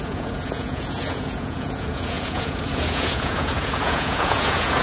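Thin plastic takeaway bag rustling and crinkling as it is handled and opened, getting louder about three seconds in, over a steady street background hum.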